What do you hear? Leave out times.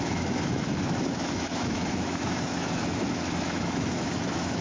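Small helicopter idling on the ground with its rotor turning: a steady engine and rotor noise with a thin, high whine running through it.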